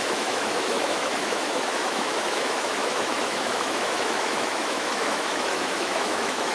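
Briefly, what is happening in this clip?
Shallow rocky stream rushing and babbling steadily over stones.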